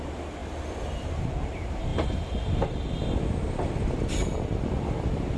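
Passenger train coaches rolling over the track: a steady rumble of wheels on rails with scattered sharp clicks as the wheels cross rail joints. About one and a half seconds in, a high-pitched wheel squeal lasting about a second as the train takes the curve.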